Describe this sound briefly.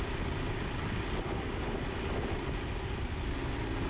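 Honda Super Cub C125's single-cylinder engine and exhaust running while riding along, its pitch shifting with speed, under a steady low rumble of wind and road noise.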